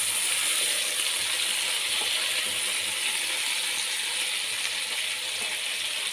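Oil sizzling steadily under a whole chicken searing with tomatoes and spices in an aluminium pot, over lowered heat, with small scrapes and clicks from a silicone spatula stirring.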